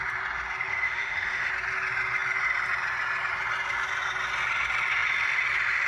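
HO scale model train running past: a steady whir and rattle of the locomotive and the freight cars' wheels rolling on the track, growing louder about four and a half seconds in as the cars pass close.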